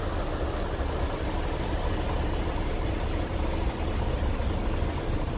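Scania R truck's diesel engine idling, a steady low rumble heard from inside the cab.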